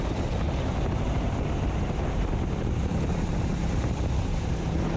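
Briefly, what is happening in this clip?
Racing kart engine heard from onboard at speed, its pitch rising and falling with the throttle through the corners, with wind buffeting the microphone.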